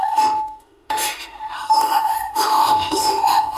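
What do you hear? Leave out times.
A spoon stirring milk in a small stainless steel saucepan, scraping and clinking against the pan so that it rings with a steady tone.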